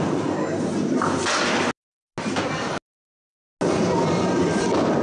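Candlepin bowling alley noise: a thrown candlepin ball rolling down the lane and striking the pins about one and a half seconds in, among loud hall noise. The sound cuts out abruptly to dead silence several times.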